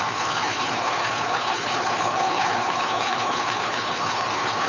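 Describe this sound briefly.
Rusty 2001 Carrier 5-ton cooling-only central air conditioner condensing unit running: a steady hum with several steady tones from the compressor and condenser fan.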